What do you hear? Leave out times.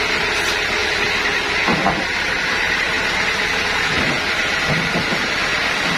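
Band sawmill machinery running steadily, not cutting, with a few dull knocks as a log is rolled into place on the carriage.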